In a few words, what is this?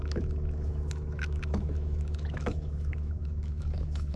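boat motor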